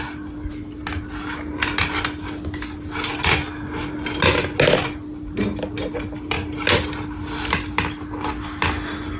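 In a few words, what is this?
brass parts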